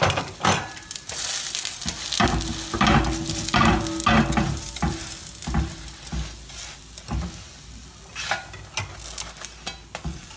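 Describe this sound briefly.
Buns frying in ghee on a flat tawa griddle: sizzling, with scrapes and clinks from a metal spoon and a spatula.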